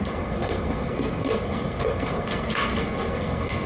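Spatula scraping a metal mixing bowl as thick cheesecake batter is poured into a springform pan: faint, irregular light clicks and ticks, a few of them louder.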